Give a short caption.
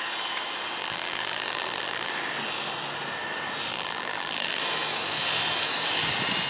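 Oster A5 electric dog clippers running with a steady buzzing hum as they are worked through a Brittany's coat.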